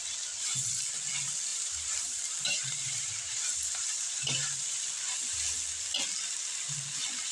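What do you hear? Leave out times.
Sawi (mustard greens) and tempe sizzling in a pan as they are stirred: a steady frying hiss with scattered clicks from the stirring.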